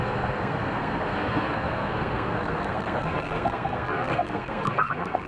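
Steady rushing and splashing of water in a shallow water-park pool, heard close to the waterline.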